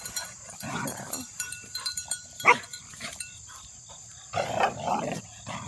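Goats bleating in several short separate calls as the herd runs up to the fence, the loudest and longest call about five seconds in.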